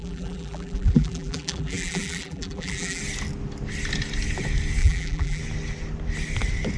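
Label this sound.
fishing reel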